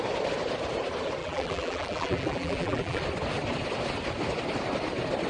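Steady, even wash of surf breaking on the beach, with wind blowing over the microphone.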